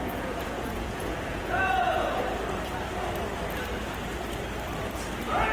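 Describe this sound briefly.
Spectators shouting drawn-out calls of encouragement over a steady wash of crowd noise in an echoing indoor pool hall during a swimming race.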